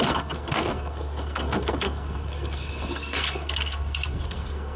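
Clicks and knocks of fishing tackle and a rod being handled on a boat deck while a slip-bobber rig is set up. The two loudest knocks come in the first second and a cluster of lighter clicks follows around three to four seconds in, over a steady low hum.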